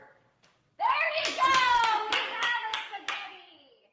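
A woman's excited high-pitched cry, rising and then gliding down in pitch, with about six sharp hand claps starting about one and a half seconds in.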